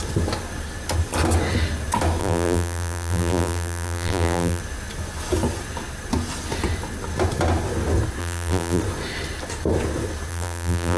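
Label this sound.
stirring spoon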